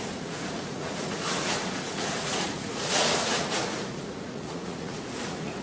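Large fabric costume pieces rustling and swishing as they are shaken and dragged across the floor. The swishing rises in surges, loudest about three seconds in.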